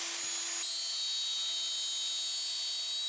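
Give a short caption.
A few handling clicks.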